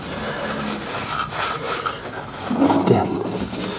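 Paper towel rustling and rubbing as the oil drain plug is wiped clean, with a louder brief sound about three seconds in.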